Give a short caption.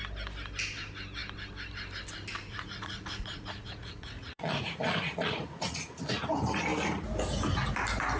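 Two dogs, a black French bulldog and a bully-type dog, make short, noisy vocal bursts at each other face to face while playing.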